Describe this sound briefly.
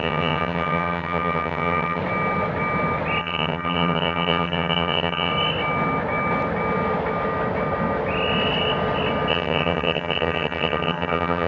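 Level-crossing warning signal beeping steadily while a GM G-22 diesel-electric locomotive rumbles slowly across the crossing.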